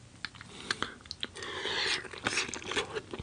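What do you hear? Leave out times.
Close-up mouth sounds of a man eating pasta: wet chewing and lip smacking with many short clicks.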